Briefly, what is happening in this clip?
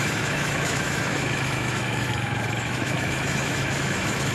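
ATV engines running steadily while riding along a dirt track, an even, unbroken engine sound.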